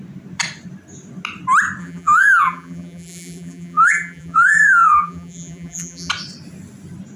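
Rubber squeaky toy squeezed and let go twice: each time a short rising squeak, then a longer squeak that rises and falls. A couple of sharp clicks come from around it.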